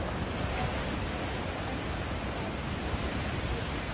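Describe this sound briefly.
Ocean surf breaking and washing in foam up a stony shore, a steady rush of water.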